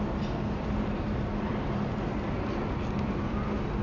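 Steady city background noise, traffic and crowd hubbub, with a constant low hum running under it.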